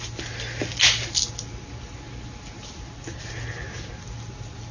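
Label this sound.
hair clip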